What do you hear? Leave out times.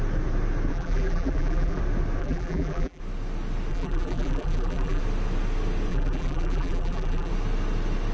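City bus running, heard from inside the cabin as a steady low engine and road rumble.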